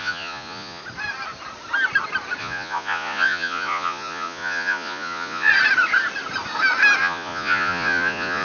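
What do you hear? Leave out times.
A large flock of greater white-fronted geese calling.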